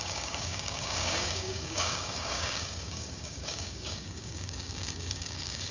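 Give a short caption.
Almond-flour-coated chicken pieces sizzling in hot oil in a cast-iron skillet, a steady frying hiss.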